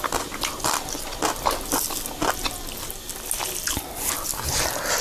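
Close-miked chewing of dried buffalo meat (sikuti) and rice: a string of short, irregular crunches and wet mouth clicks.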